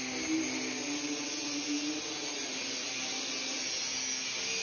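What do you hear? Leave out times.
Electric angle grinder running steadily against a steel sheet, a whine with a strong hiss over it.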